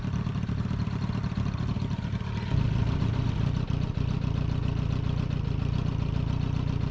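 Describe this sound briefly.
Suzuki Bandit 600's inline-four engine running through a GP-style aftermarket exhaust with its baffle fitted, revved by hand on the stand. It idles steadily.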